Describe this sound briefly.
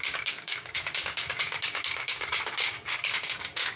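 Aerosol spray-paint can being shaken, its mixing ball clacking in a fast rattle in several bouts with short pauses.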